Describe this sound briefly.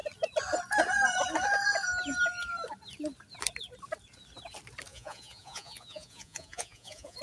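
Backyard chickens.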